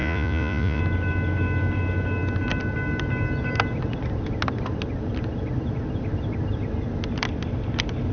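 Grade-crossing warning bell ringing steadily, cutting off about three and a half seconds in, over the low steady rumble of approaching diesel freight locomotives, with scattered sharp clicks.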